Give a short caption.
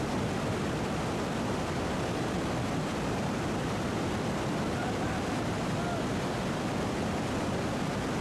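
Loud, steady rush of whitewater from a river in spate running over rapids and falls.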